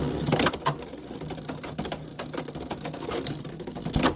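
Two Beyblade X spinning tops whirring in a plastic stadium and clattering against each other, with quick repeated clicks of contact and a loud hit just after four seconds in.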